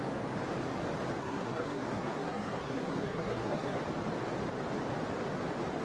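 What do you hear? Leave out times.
The glacier-fed Lütschine river rushing through a narrow rock gorge: a loud, steady rush of water.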